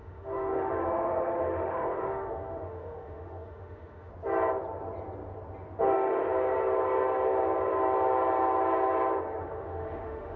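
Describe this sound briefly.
Amtrak GE Genesis P42DC locomotive 187 sounding its air horn for a grade crossing: a series of chord blasts, mostly long with one short one.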